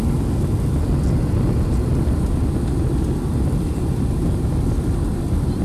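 Steady low rumble of engine and airflow noise inside the cabin of a Boeing 767 descending on approach with flaps extended.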